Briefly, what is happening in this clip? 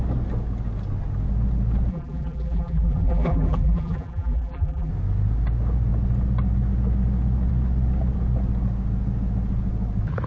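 Low engine and drivetrain rumble of an off-road vehicle crawling along a rough dirt trail, with scattered knocks and rattles from the bumpy ground.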